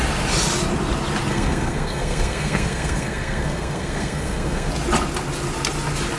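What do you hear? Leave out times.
Lada VAZ-2104's four-cylinder engine running as the car drives slowly, heard from inside the cabin.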